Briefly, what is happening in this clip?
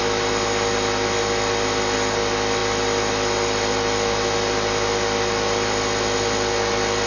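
Steady machine hum made of several fixed tones, unchanging in level or pitch.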